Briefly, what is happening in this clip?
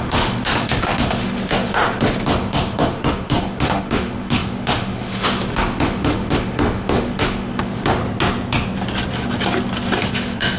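A slab of set dalgona (Korean honeycomb sugar candy) being struck and broken up with an ice-cream scoop in a steel tray.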